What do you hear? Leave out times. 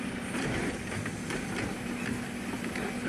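Automated side-loader garbage truck's lifting arm working a wheeled trash cart, over the steady hum of the idling engine and hydraulic pump.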